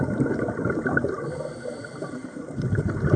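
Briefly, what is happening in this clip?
Scuba diver breathing through a regulator underwater.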